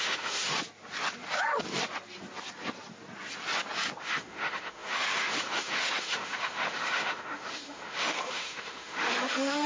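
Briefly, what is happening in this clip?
Girls' voices played backwards, unintelligible, broken up by frequent clicks, rustles and knocks from movement.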